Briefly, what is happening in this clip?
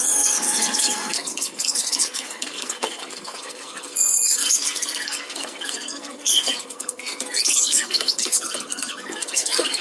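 A large knife chopping into young green coconuts in sharp, irregular knocks. High-pitched chirping goes on throughout.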